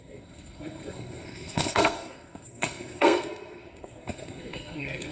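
Sword blows landing on shield and armour in a full-contact sword-and-shield bout: two sharp hits in quick succession about one and a half seconds in, then two more about a second later, and a lighter one near the end.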